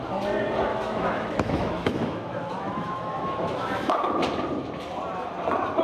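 Bowling alley sounds: a few sharp thuds and knocks of bowling balls on the lanes and pins being struck, over steady background chatter of other bowlers.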